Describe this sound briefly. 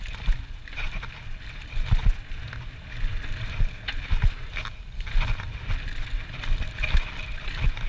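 Trek Slash mountain bike riding down a dirt forest trail: tyre noise and the bike rattling and knocking over bumps, with a low rumble.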